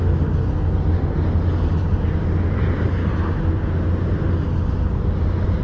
remscheid, dörpmühle: windrad - the city, the country & me: wind turbine
the city, the country & me: may 8, 2011
Remscheid, Germany, 8 May